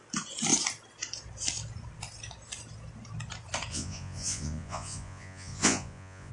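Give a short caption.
Paper and cardboard being handled: a printed manual and the packaging of a gimbal's retail box rustling, with scattered light knocks and clicks.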